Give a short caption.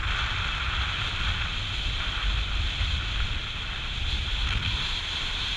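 Wind buffeting the microphone while riding a small motorcycle, over the steady running of its engine and tyres on the road.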